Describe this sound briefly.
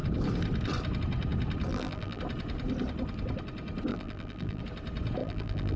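Wind rumbling on the microphone over water noise around a small fishing skiff.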